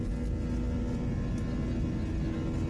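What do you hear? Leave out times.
Airbus A320's jet engines at takeoff thrust, heard from inside the passenger cabin: a loud, steady low rumble with several steady engine tones whose pitch steps a few times, during the takeoff run and climb-out.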